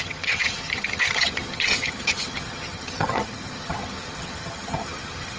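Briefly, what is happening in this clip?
A brush stroked through a cat's long fur.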